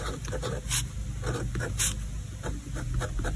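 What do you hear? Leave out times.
Fine-tip Pigma Micron 01 pen scratching faintly on sketchbook paper as letters are written.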